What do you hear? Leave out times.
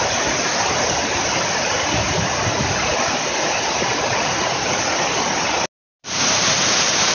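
Heavy rain and floodwater rushing down a street, a steady hiss of water.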